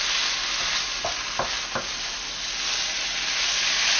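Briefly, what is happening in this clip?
Egg fried rice sizzling in a frying pan while a wooden spatula stirs and scrapes it.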